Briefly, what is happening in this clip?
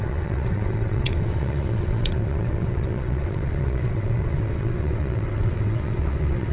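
A steady low engine drone with a constant hum, unchanging throughout.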